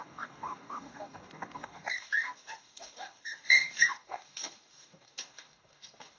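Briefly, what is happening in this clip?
Cairn terrier puppies whimpering and yipping in short high squeaks.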